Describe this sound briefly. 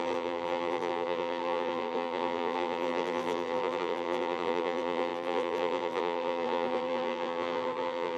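Drill press running at a steady speed with a small center drill in the chuck, spotting a center hole in a steel part; an even, unchanging mechanical hum.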